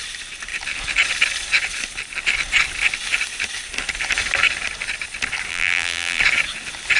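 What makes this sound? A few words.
snow scraping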